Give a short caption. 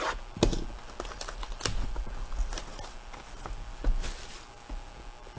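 Plastic shrink wrap being torn and peeled off a cardboard trading-card box: crinkling film with a scatter of sharp crackles and clicks as the wrap gives and the box is handled.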